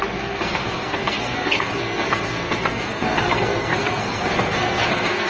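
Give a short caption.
Roll-fed paper die punching machine running, punching paper cone blanks from a paper roll with a steady, rhythmic mechanical clatter.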